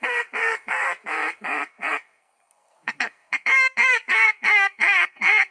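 Duck call blown to lure ducks flying overhead: a run of about eight short quacks, a brief pause, then a louder run of about a dozen, each quack dipping in pitch.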